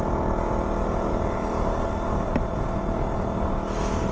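KTM Duke's single-cylinder engine running at a steady riding speed, with road and wind noise. A sharp click comes about two and a half seconds in, and a hiss rises near the end.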